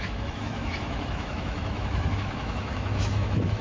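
Car-carrier truck's diesel engine running with a steady low hum as the loaded truck pulls away, with a few short hisses.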